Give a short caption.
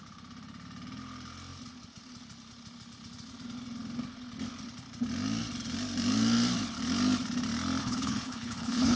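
Enduro dirt-bike engine running with the throttle rising and falling.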